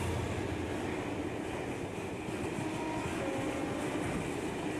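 Train running along the track, a steady rumble with wheels clattering over the rail joints.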